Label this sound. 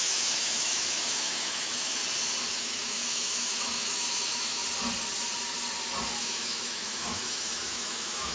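steam locomotive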